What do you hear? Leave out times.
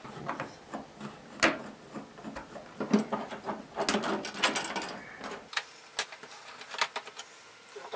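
Scattered clicks, taps and knocks as an LG LED TV's plastic back cover and metal chassis are handled and taken apart with screwdrivers.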